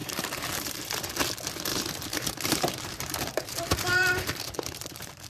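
Clear plastic packaging bag crinkling and rustling as hands pull plastic toy parts out of it.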